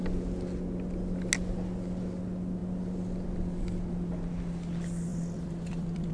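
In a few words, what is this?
engine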